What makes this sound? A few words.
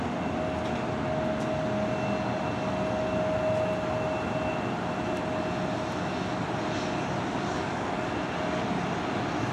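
people mover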